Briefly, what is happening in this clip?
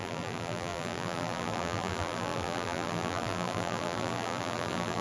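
A rocky mountain creek rushing over small rapids and ledges.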